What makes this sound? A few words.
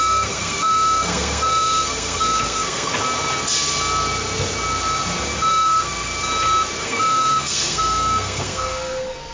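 forklift beeper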